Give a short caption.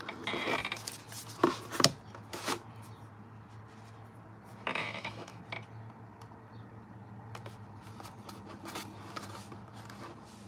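Handling sounds of a small painting canvas being shifted on a tabletop.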